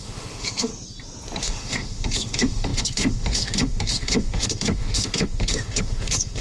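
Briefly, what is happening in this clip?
Hitch-mounted dirt bike carrier being worked as the bike is loaded.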